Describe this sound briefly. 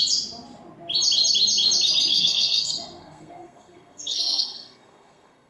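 A caged European goldfinch singing.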